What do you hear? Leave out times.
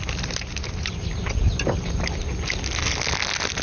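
Close-up eating sounds: chewing and biting into Thai sausages, with many short wet clicks and crackles.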